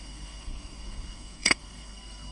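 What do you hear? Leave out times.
Computer mouse clicking: eight sharp clicks, several in quick pairs, while wires are placed in a circuit schematic.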